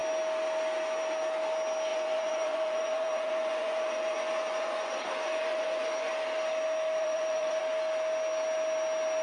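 Vacuum cleaner running steadily: a loud, even rush of air with a constant whine.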